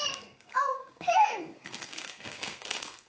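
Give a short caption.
A young child's high voice chattering.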